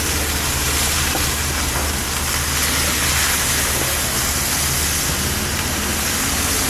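Chicken wings sizzling on a barbecue grill grate, a steady hiss.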